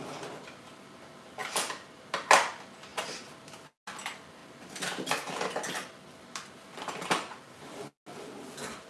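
Metal cutlery clinking and rattling as a utensil tray is searched for a knife, a run of separate sharp clinks and knocks. The sound cuts out completely twice for a moment.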